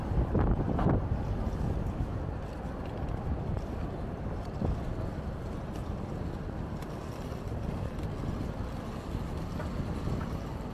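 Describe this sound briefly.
City street traffic: a steady rumble of passing cars and trucks.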